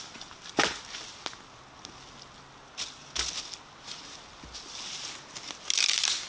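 Dry dead branches being dropped and handled over dry leaf litter: a sharp crack about half a second in, a few scattered snaps and crunches, then a loud burst of crackling and snapping near the end.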